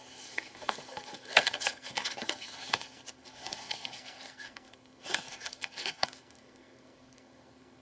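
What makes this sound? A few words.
cardboard box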